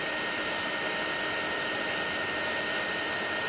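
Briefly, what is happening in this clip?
Paint-stripping heat gun blowing steadily: a rush of air with a constant high whine from its fan. It is heating a circuit board to reflow solder.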